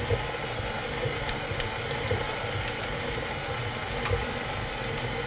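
Steady hiss of room tone, with a couple of faint light clicks about one and a half seconds in.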